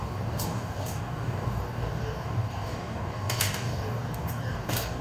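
Metal glassblowing tools clicking: a blowpipe rolled on the bench rails and a hand tool working the hot glass give a few sharp clicks, the two loudest in the second half, over the steady low rumble of the studio's equipment.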